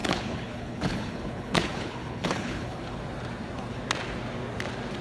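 Unarmed exhibition drill platoon's sharp claps and stomps, about six crisp hits at an uneven pace, the loudest about a third of the way in.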